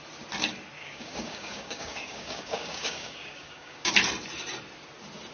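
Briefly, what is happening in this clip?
Steel ladle and fried fish pieces knocking and clinking against an aluminium kadai and a steel plate as the pieces are dropped into pickle masala: a few scattered clinks.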